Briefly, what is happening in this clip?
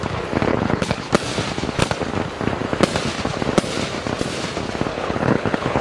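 A #WATT Zorro 26-shot consumer fireworks battery (cake) firing. Its shots launch and burst in a dense, unbroken run of sharp pops and bangs.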